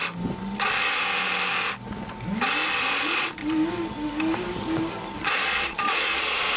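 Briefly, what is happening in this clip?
Brother 1034D four-thread overlocker stitching and trimming along a cotton fabric edge.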